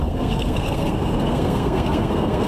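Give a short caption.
Mountain bike rolling fast down a loose rocky trail: the tyres crunch and rattle over stones while the bike and its mounted camera shake and knock.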